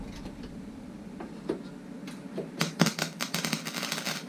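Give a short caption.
MIG welder arc crackling on thin door sheet steel in two bursts.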